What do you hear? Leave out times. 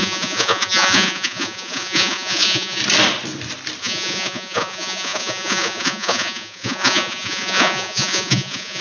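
Plastic stretch film and bubble wrap rustling and crinkling in irregular bursts as they are wound around and pressed onto a package by hand.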